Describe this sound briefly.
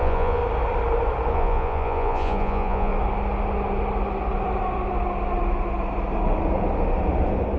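Vancouver SkyTrain car heard from inside: the steady rumble of the running train.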